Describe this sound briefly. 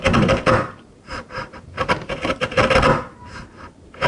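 A hand chisel paring end grain in the wall of a half-blind dovetail socket: a dozen or so short scraping strokes as the blade is pushed forward along the scribe line, with brief pauses between them.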